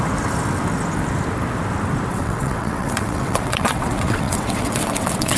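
A few sharp, light clicks from a leashed corgi walking on pavement, over a steady low rumble of outdoor background noise.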